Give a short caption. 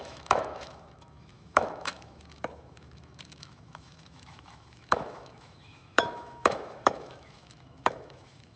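Cleaver chopping goat leg meat and bone on a round wooden chopping block.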